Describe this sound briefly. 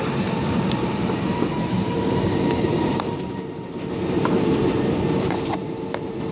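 Cabin noise inside an Airbus A320 taxiing before takeoff.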